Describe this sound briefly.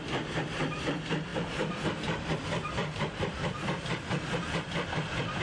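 Small steam tank engine working hard.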